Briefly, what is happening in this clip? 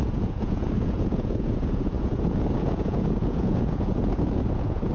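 Steady wind rumble on the microphone over the road noise of a BMW Z4 driving along at speed.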